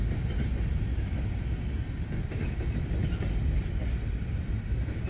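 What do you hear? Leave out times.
Covered hopper cars of a grain train rolling past: a steady rumble of steel wheels on rail, with scattered clicks as the wheels cross rail joints.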